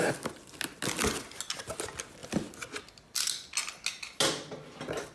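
Clear packing tape peeled off a cardboard box and the cardboard flaps pulled open: a string of sharp clicks and crackles with a few longer rasping tears, one about three and a half seconds in and another about a second later.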